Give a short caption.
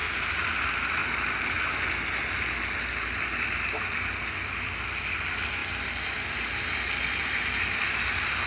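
Battery-powered TrackMaster toy trains running on plastic track, their small gear motors giving a steady whirring hiss that wavers as they go round.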